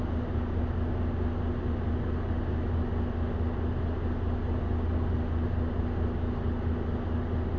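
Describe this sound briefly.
Mitsubishi Fuso Aerostar city bus's four-cylinder diesel idling steadily while the bus stands still, heard from a front seat inside the cabin as an even low hum.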